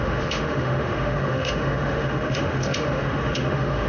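A person eating chicken by hand: chewing, with short sharp clicking smacks about once a second, over a steady low hum.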